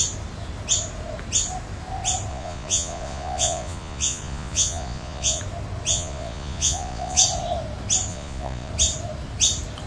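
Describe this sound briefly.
A small bird chirping over and over, faint.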